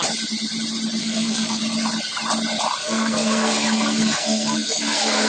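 Fuel dispenser pumping diesel through the nozzle into a car's tank: a steady motor hum, dipping briefly a few times, over the rush of the flowing fuel.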